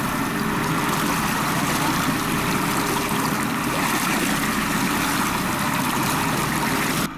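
Steady outdoor rushing noise of water and wind with a faint steady hum underneath; it cuts off abruptly near the end.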